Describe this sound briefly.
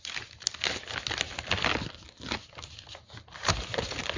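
Paper mailer envelope being torn open and its paper crinkled by hand: dense crackling and rustling.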